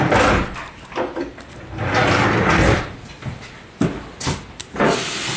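Kitchen cabinet doors and drawers opened and shut, with two sharp knocks about half a second and two and a half seconds in and a few lighter clatters later on. A steady hiss starts near the end.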